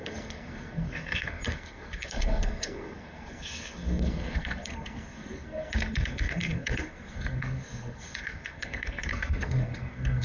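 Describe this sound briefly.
Computer keyboard typing in short bursts of keystrokes separated by pauses.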